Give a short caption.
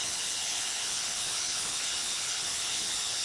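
Metabo cordless angle grinder running a flap disc against the steel edge of an anvil, a steady high whine with grinding rub.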